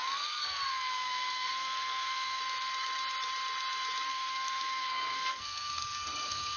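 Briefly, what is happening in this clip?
Small motor of a model mini tractor whining steadily as it drives a miniature fodder-cutting machine. The pitch sags and recovers several times as handfuls of grass load the cutter.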